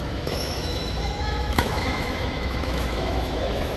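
Badminton racket strikes on a shuttlecock during a rally: three sharp hits, the loudest a little before halfway. Under them runs steady background noise from the hall.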